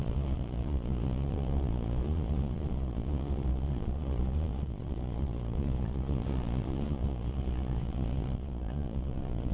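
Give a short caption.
Airflow of a hang glider in flight buffeting the microphone: a steady, loud rush of wind, heaviest in the low rumble.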